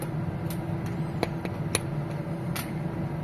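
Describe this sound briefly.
Small metal clicks, taps and scrapes from a hand tool tightening a nut on a bolt of a wire terminal. A steady low hum runs underneath.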